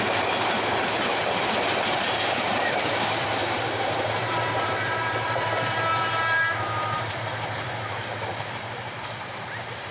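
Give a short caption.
Passenger train coaches running over the rails as the train passes and moves away, the rolling wheel noise fading steadily.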